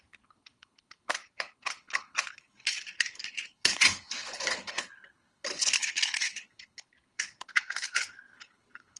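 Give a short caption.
Small clicks and scrapes of a screwdriver working on a plastic toy train wagon and its parts being handled.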